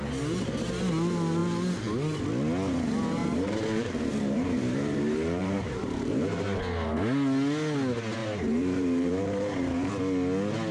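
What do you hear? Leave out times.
Two-stroke KTM enduro bike engine revving up and down hard and repeatedly under throttle as it is worked through mud and roots.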